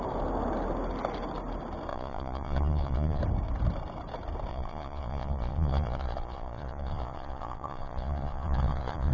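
Wind rushing over the microphone of a camera moving along a road, with rolling road noise beneath it. Low buffeting swells about two and a half seconds in, again around six, and most strongly near the end.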